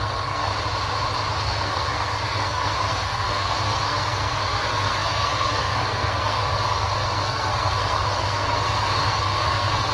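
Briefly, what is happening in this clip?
Combine harvester running steadily as it harvests dry corn, a continuous machine drone with a low hum that grows slowly louder as it comes closer.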